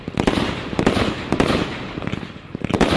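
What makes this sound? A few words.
fireworks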